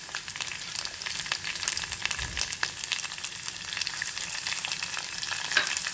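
Chopped dry fruits and raisins sizzling in hot ghee in a small pan, a steady fine crackle, with a wooden spatula stirring through them partway through.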